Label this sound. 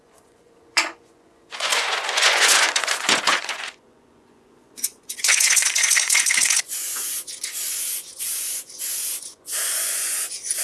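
spray can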